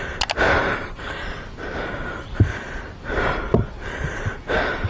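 A person breathing close to the microphone, a string of breaths with short gaps between them, with a few sharp clicks.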